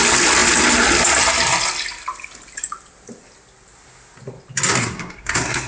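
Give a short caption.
Toilet flushing.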